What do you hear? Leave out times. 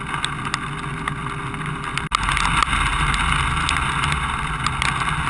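A car driving through wet streets in rain: steady engine and tyre noise with many scattered sharp ticks, as of raindrops hitting the camera.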